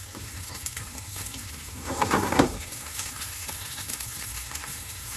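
Diced green and red peppers sizzling in a little oil in a nonstick frying pan while a silicone spatula stirs them. The sizzle is steady, with one louder stir about two seconds in.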